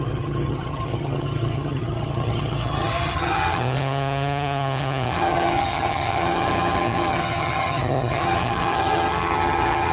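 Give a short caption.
Two-stroke Stihl chainsaw sawing through firewood logs at full throttle, its pitch sagging and recovering as the chain works through the wood.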